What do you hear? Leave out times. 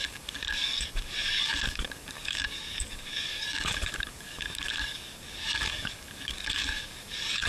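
Water Wolf underwater camera knocking and scraping against kelp and its line as it swings through a kelp bed.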